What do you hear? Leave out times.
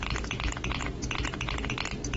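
MMD NP linear mechanical keyboard switch (polycarbonate top and bottom housing, LY stem) under a keycap, pressed and released rapidly over and over.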